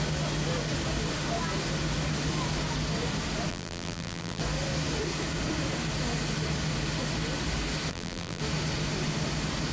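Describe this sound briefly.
Stationary R class steam locomotive venting steam.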